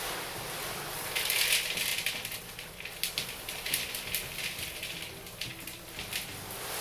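Soy hull pellets poured from a plastic bag into a plastic bowl. From about one and a half seconds in they fall as a pattering stream of many small clicks, which tails off near the end.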